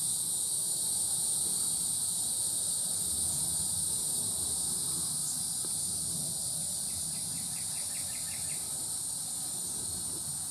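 Evening insect chorus of crickets and other night insects: a steady, dense high-pitched trilling. A short run of quick, even clicks sounds about seven seconds in.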